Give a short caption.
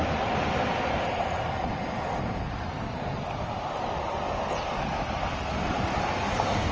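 Road traffic at a street intersection: cars and vans running and passing.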